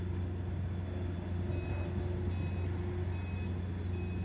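Low steady hum of the moored cargo ship Azeria Maru's machinery. From about two seconds in, a reversing alarm beeps steadily, a little more than once a second.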